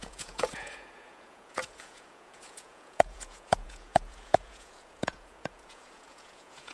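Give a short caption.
Fixed-blade bushcraft knife splitting firewood.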